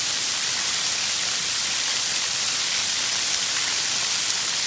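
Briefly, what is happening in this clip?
Waterfall's thin streams of water falling and spattering onto rock.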